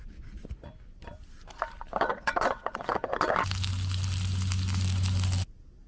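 Chorizo slices dropping onto chopped onion in an enamel camping pan, with a wooden spoon clinking against the pan, then about two seconds of frying sizzle that cuts off suddenly near the end.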